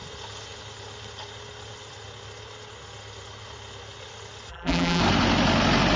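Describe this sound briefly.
Tractor engine running steadily as it pulls a disc plough through the field, growing slowly fainter as it moves away.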